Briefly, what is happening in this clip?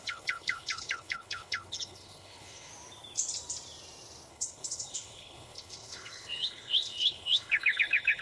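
Small songbirds singing: scattered chirps and several rapid trills of short, evenly spaced notes.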